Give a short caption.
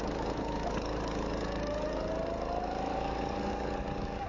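Go-kart engine under the onboard camera, running hard and pulling through the laps.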